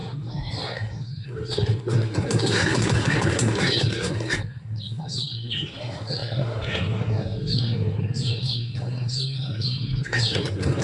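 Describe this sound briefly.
Sewing machine stitching in three short runs, its needle mechanism clicking rapidly during each run, with pauses while the fabric is repositioned.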